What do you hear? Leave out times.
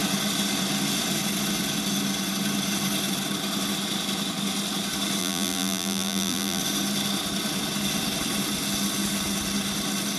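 Gryphon C-40 diamond band saw running with a steady hum while coral is pushed through its blade to cut frags.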